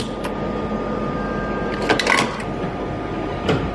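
Coffee vending machine humming steadily while a coin goes into its slot with a sharp click, followed about two seconds in by a quick clatter of clicks from the machine, and one more click near the end.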